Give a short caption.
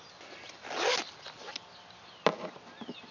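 Handling noises.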